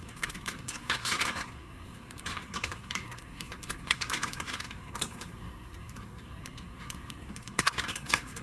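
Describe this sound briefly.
A snap-off utility-knife blade cutting into a bar of soap, scoring it into small cubes: irregular bursts of crisp crackling clicks as the blade presses through and cubes break away.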